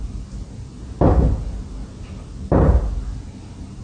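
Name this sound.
thud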